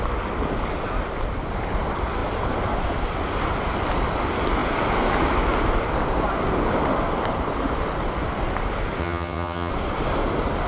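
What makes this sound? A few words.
ocean waves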